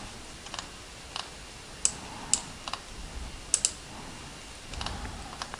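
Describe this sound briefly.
Computer mouse clicking, about ten faint, sharp clicks at irregular intervals, some in quick pairs.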